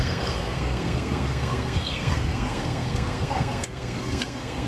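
Steady low rumble of road traffic, with two sharp clicks of a metal fork and knife against a plate about four seconds in.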